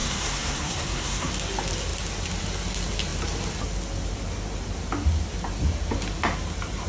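Browned potato patties sizzling steadily as they shallow-fry in oil in a nonstick pan, with a few clicks of a perforated steel slotted spoon against the pan as the patties are lifted and turned, mostly past the middle.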